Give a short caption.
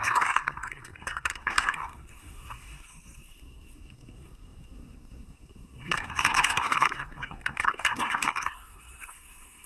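A scuba diver breathing through a regulator underwater.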